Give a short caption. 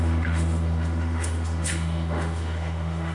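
A person eating noodles.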